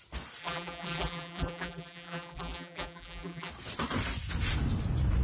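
Clattering knocks and thumps of hurried footsteps and a jostled handheld camera, dense and irregular, with a low rumbling buffeting that builds about two-thirds of the way through.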